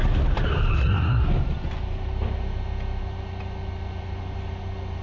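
Car tyres squealing briefly about half a second in, over a loud rumble of a car on the road; after that the sound settles into the quieter steady hum of a car driving.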